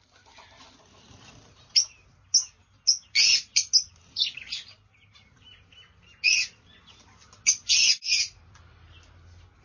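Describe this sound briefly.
Lovebirds in an aviary giving short, shrill chirps in quick clusters throughout.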